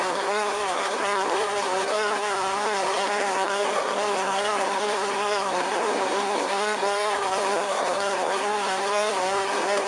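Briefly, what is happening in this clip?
Parrot Disco fixed-wing drone's electric motor and propeller whining with a wavering pitch over a steady hiss.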